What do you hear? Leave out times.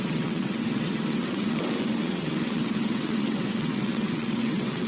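Go-kart's Honda Activa 110cc single-cylinder four-stroke engine idling steadily.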